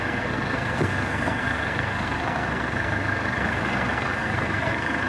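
Steady outdoor rumble and hiss with a faint steady high tone, like a distant idling engine, broken by one sharp crack about half a second in.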